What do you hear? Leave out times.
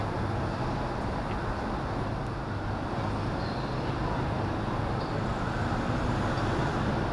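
Traffic noise of passenger vans and other vehicles running at a bus terminal platform under an overpass, a steady mixed rumble.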